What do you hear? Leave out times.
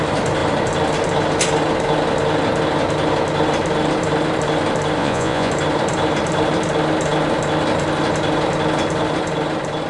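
Vertical steam engine running steadily: an even mechanical sound from its rods and valve gear with a steady hum underneath.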